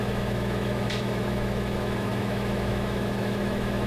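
Microwave oven running with a steady electrical hum. A brief faint high tick comes about a second in.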